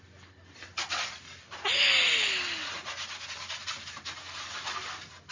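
A breathy exhale with a voiced tone that slides downward, about two seconds in, after a few light knocks.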